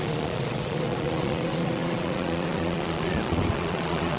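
Motorboat engine running at a steady pitch under load while towing a water skier, over the rush of the wake. A little over three seconds in, the engine hum drops back under choppy wind buffeting on the microphone.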